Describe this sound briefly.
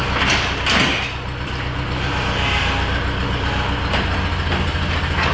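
Bobcat skid-steer loader's engine running steadily under the operator, with several sharp metallic clanks over it as the chained plow moldboard is lowered.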